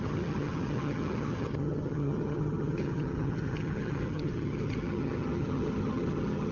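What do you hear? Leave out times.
Road traffic and vehicle engines running, a steady low engine hum under the traffic noise.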